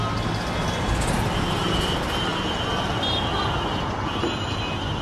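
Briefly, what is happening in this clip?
Street traffic noise with a steady low engine drone.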